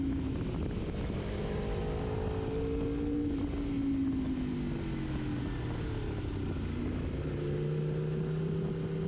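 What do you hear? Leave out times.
Four-cylinder 1000 cc superbike engine under way, its pitch repeatedly rising as it accelerates and falling as the throttle is closed.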